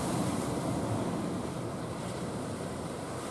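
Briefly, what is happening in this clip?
Rough sea surf and a wooden fishing boat's engine running steadily as it crosses breaking waves.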